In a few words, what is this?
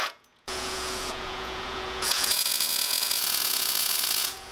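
power drill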